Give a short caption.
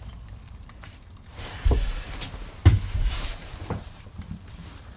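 Small log burner being tended during its first fire: a few sharp knocks and clunks.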